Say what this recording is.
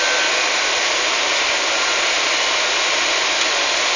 ibm personal system 2 power on self test bootstrapping power off
This is IBM personal system 2 computer powering on, tthen POST, bootstrap and lastly power off.